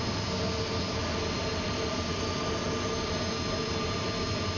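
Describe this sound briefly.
Airliner jet engines: a loud, steady jet whine of several held tones over a rushing hiss.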